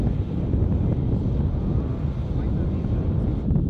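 Wind buffeting an outdoor microphone, a steady low rumble, with indistinct talking underneath.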